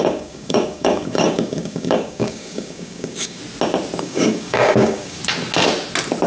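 Scattered light clicks and taps of small metal parts as the Allen-head grip screws are taken out of a Kimber 1911 frame and the hex driver and grip panels are handled and set down on the bench.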